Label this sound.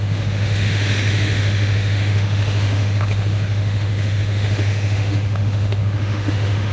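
waves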